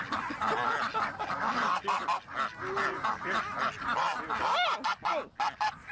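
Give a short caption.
A flock of domestic ducks quacking continuously, with many calls overlapping as they crowd in to be fed.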